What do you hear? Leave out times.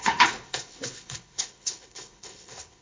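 A bare hand mixing thick banana cake batter in a stainless steel pot.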